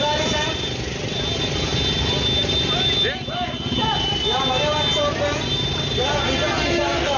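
Many motorcycle engines running together, with a crowd of voices shouting and cheering over them.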